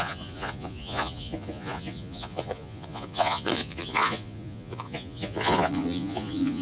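Foil lid of a plastic snack cup being peeled back and crinkled by hand: scattered crackling and small tearing sounds, loudest about three and a half seconds in.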